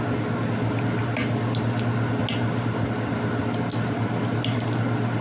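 Silicone spatula stirring a creamy coconut-milk vegetable stew in a stainless steel pot: wet squishing of the thick liquid, with about four light clicks of the spatula against the pot. A steady low hum runs underneath.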